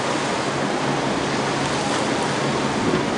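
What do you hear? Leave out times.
Waves washing and wind noise on the microphone.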